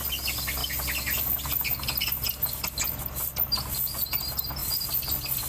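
Birds chirping repeatedly, short calls one after another, over the low, steady rumble of an idling truck engine.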